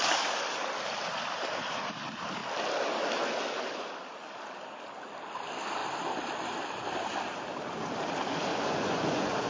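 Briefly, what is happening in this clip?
Ocean surf washing in, swelling and easing in waves, with wind on the microphone.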